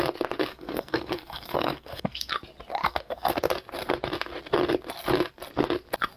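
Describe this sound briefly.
Hard ice being bitten and crunched between the teeth and chewed, close to the microphone: a dense, unbroken run of sharp crunches.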